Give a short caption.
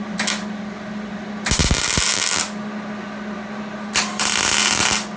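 Arc welding from a Miller welder.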